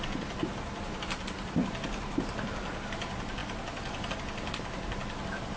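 Doll 505/4 twin-flywheel overtype model steam engine running very quietly: a faint, fast, even ticking from its mechanism, with a few soft clicks in the first half.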